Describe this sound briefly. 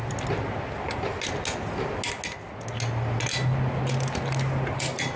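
Torque wrench on a car's lug nuts, giving a string of sharp metallic clicks as the nuts are tightened to 100 foot-pounds. A low hum comes and goes in the background.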